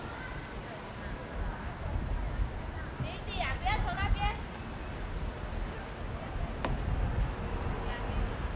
Gushan District, Kaohsiung - Children
Children playing games in the park, Sony ECM-MS907, Sony Hi-MD MZ-RH1